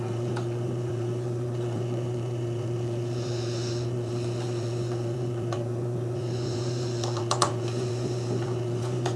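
Steady electrical mains hum, with a few light clicks and taps of small wooden parts being pressed into place and handled, a small cluster of them about seven and a half seconds in.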